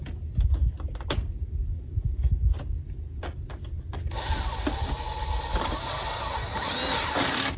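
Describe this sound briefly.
Cordless drill driving screws into vinyl skirting panels.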